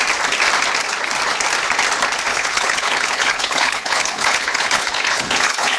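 Audience of parents and pupils applauding in a small classroom, steady clapping throughout.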